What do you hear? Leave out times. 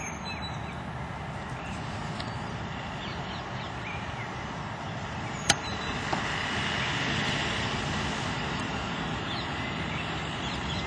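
Steady outdoor background rumble.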